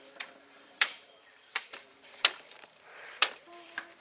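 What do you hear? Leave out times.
Large knife paring the skin off a green papaya.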